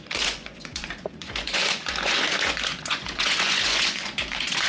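Plastic bag of sterile water crinkling and crumpling as it is handled, in several rustling bursts.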